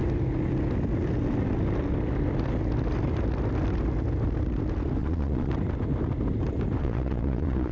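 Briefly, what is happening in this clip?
Motorcycle engine pulling away and accelerating.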